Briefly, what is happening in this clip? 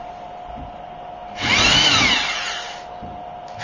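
Handheld electric drill backing the mounting screws out of a 12-inch speaker's frame in a wooden cabinet: eight short runs, each spinning up and winding down. A few light knocks come between the later runs and after them.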